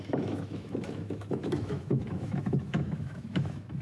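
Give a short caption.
Screwdriver scraping and clicking on a screw and the surrounding metal in a tight spot behind the dash, with hands and parts rustling and knocking in irregular small strokes over a low steady hum.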